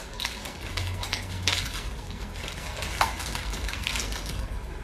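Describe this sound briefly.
Crinkling and rustling of a Pokémon trading-card booster pack's foil wrapper as it is torn open and handled, in irregular crackles with a few sharper ones.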